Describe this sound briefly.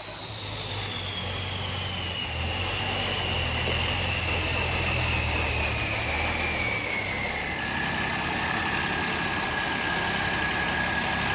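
M35 deuce-and-a-half army truck's engine running as the truck is driven.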